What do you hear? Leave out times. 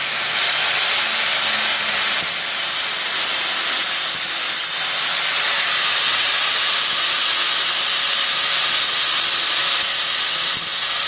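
Handheld angle grinder running steadily with a faint motor whine, its disc grinding a chrome grille trim strip to shape it; the grinding noise swells and eases slightly as the piece is pressed to the disc.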